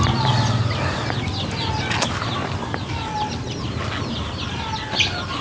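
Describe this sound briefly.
Chickens clucking faintly among many short, high chirps.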